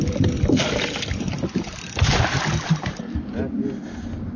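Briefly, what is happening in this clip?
Fishing gear being handled while a hooked carp is played: irregular knocks, clicks and rustles.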